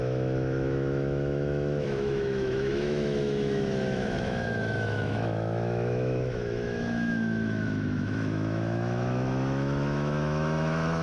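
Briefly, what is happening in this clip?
Junior supermoto motorcycle engine heard from the bike itself at race pace, its pitch climbing as it is revved up and dropping away when the throttle is shut, over and over through the lap.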